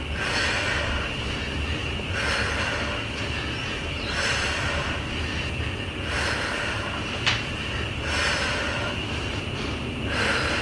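A woman breathing out hard in time with kettlebell swings, one breath about every two seconds, with a single sharp click about seven seconds in.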